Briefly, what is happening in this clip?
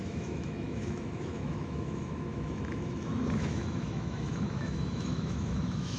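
A Belkommunmash BKM-32100D trolleybus on the move, heard from inside the passenger cabin. There is a steady low rumble of tyres and running gear.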